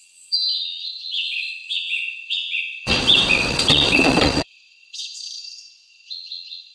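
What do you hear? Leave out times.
Bird chirping in a run of short, quick, whistled notes that step down and back up in pitch.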